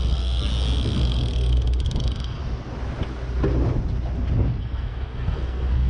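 Outboard motor of a small aluminium boat running steadily under way, with water rushing past the hull and wind on the microphone. A high-pitched whine stops abruptly under two and a half seconds in.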